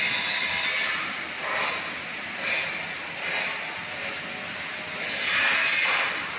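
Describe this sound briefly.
CNC laser cutter cutting steel plate: a steady rushing hiss that swells and eases several times as the cutting head works through the design.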